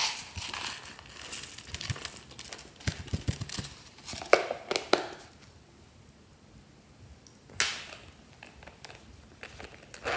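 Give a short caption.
A wafer box's cardboard and wrapper packaging being handled and torn open, crinkling and tearing in uneven bursts with a few sharp snaps.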